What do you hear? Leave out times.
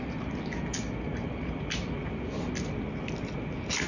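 Close-up eating of braised pork ribs and rice by hand: wet chewing, lip smacks and sharp mouth clicks scattered throughout.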